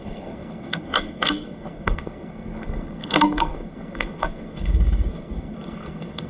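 Sharp mechanical clicks and knocks from a .22 hunting rifle being handled, in two quick clusters about two seconds apart. A low bump follows, then faint high chirps near the end.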